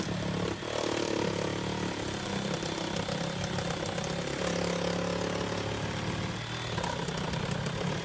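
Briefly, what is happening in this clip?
Cordless reciprocating saw running steadily as its blade cuts along the edge of a window frame to free the old window.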